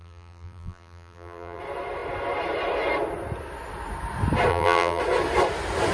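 Train horn sounding: one long blast starting about a second in, then a louder run of shorter blasts, over the low running noise of the approaching train.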